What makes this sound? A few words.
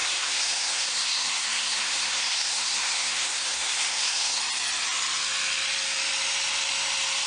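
angle grinder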